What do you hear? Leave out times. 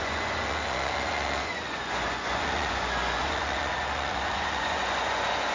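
The diesel engine of a heavy prime mover running as it slowly pulls a B-double race car transporter past.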